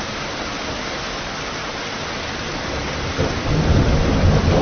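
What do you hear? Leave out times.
Steady rain falling throughout.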